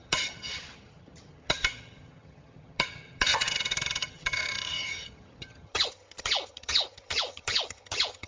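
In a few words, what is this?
head bolts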